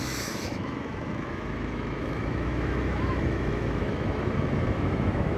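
Riding noise on a moving Hero motorcycle: a steady rush of wind and road noise with the engine running underneath, and a short hiss right at the start.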